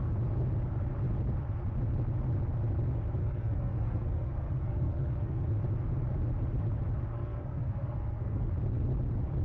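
Steady loud low rumble of wind buffeting an outdoor webcam microphone, with no distinct events.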